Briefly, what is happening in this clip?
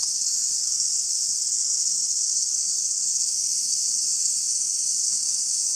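A loud, steady, high-pitched chorus of summer cicadas droning continuously in the trees.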